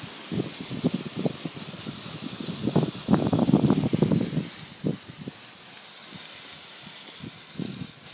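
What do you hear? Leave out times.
Ground-level irrigation sprinkler jetting water and spray low across sandy turf: a steady hiss.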